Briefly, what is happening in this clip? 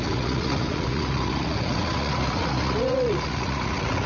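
Diesel engine of a large coach bus running at low speed as it creeps past at close range, a steady low rumble.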